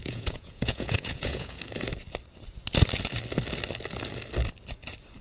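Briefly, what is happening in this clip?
Blocks of plain white gym chalk crushed and crumbled between bare hands.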